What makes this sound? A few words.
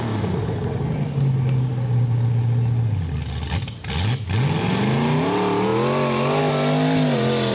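truck engine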